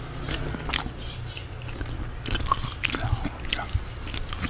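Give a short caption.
A person chewing and biting food close to a microphone: wet mouth sounds with many small clicks and crackles, over a faint steady low hum.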